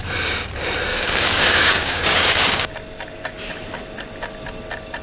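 A rushing hiss swells and cuts off suddenly about two and a half seconds in. After it, a clock ticks evenly, about four ticks a second, over a faint steady hum.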